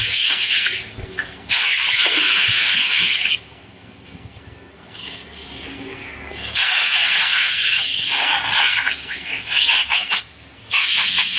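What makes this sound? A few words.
air hiss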